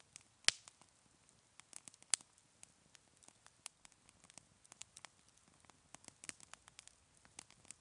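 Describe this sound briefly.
Split-log wood fire burning in a small folding fire pit: constant irregular crackling and sharp pops.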